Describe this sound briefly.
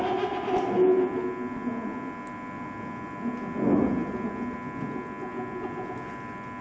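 Steady electrical hum with several held tones throughout. Over it.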